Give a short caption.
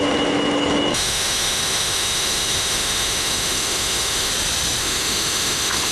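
Electric mixer with twin beaters running steadily, churning lumpy cottage cheese in a plastic bowl.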